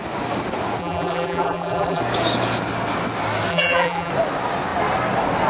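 City street traffic noise with a large vehicle's engine running steadily, and a brief higher squeal about three and a half seconds in.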